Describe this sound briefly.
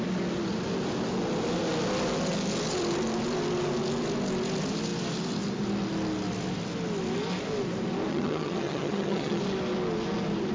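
Field of winged sprint cars with V8 engines racing on a dirt oval, several engines running hard at once. The sound is loud and unbroken, and the engine note keeps rising and falling in pitch.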